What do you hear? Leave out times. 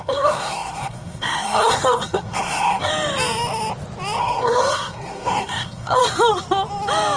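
A baby crying: a string of high, wavering wails, each rising and falling in pitch, with short breaks between them.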